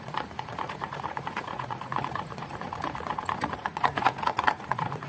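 Thick gram-flour (besan) pakora batter being beaten by hand in a plastic bowl, with rapid, irregular wet clicking strokes that grow louder about three and a half to four and a half seconds in.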